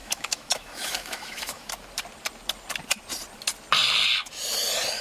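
Close-up chewing and lip-smacking of people eating, a rapid run of wet mouth clicks, then from about three and a half seconds in several loud breathy bursts of breath.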